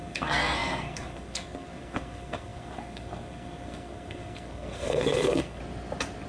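Ramen broth being slurped from a spoon, twice: once about half a second in and again near the end. Faint chewing and small clicks come in between.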